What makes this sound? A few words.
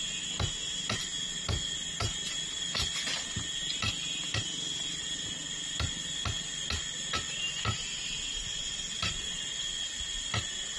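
machete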